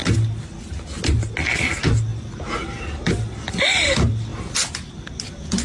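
A cat and a dog scuffling on a tiled floor, the cat swatting at the dog: an irregular run of knocks and bumps, with a short, louder cry about four seconds in.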